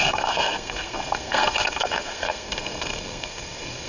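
Steady hiss with short clicks and brief bursts of crackle, clustered near the start and again about two seconds in.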